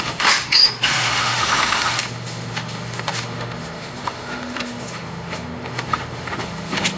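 A few sharp clicks and a brief rattle of grille parts and screws being handled, then sparse small ticks over a faint steady hum.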